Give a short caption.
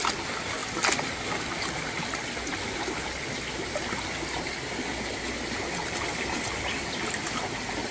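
Shallow stream running over rocks, with irregular splashes and drips as lettuce is rinsed by hand in the water.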